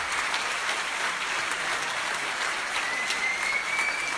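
Large theatre audience applauding steadily. A thin tone rises slightly in pitch about three seconds in.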